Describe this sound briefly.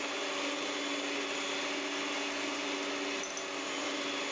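Electric hand mixer running steadily, its beaters whipping eggs with sugar in a glass bowl.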